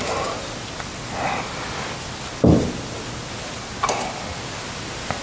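Small clicks and faint rustles of metal carburetor parts being handled and fitted on a workbench, with one sharp knock about two and a half seconds in.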